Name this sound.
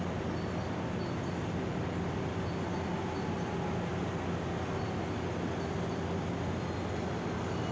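train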